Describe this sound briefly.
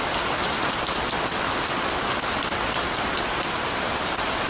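Steady rain falling: an even hiss with scattered sharp ticks of individual drops.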